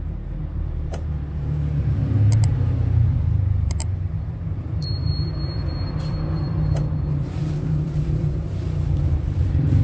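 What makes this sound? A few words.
dough mixer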